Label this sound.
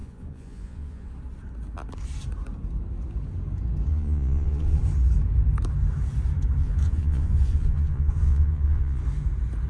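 vehicle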